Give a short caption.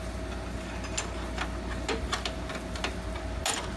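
Scattered light metallic clicks and taps as a pry bar and metal clip are worked against the steel fittings of a homemade bungee tool on the landing gear.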